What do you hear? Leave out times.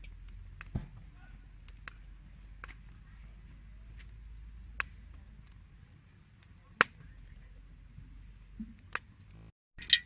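Small wood fire crackling under a steel wok.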